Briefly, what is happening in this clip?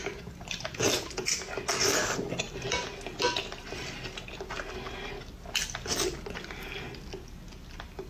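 Close-miked eating sounds: a woman slurping chili-oil broth from a spoon and chewing boiled eggs, in irregular wet slurps and smacks that come in bunches, with the spoon now and then clinking on the bowl.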